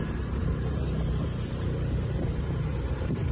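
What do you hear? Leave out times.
Motor scooter engine running while riding along a road, mixed with wind buffeting the microphone.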